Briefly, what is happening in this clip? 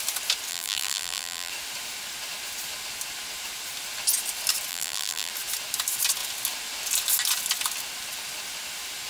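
Books being handled and set onto a bookshelf: irregular light knocks, clicks and rustles over a steady hiss.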